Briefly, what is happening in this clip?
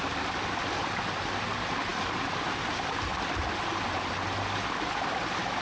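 Creek water spilling down the stepped spillway of a small dam, a steady splashing rush of running water.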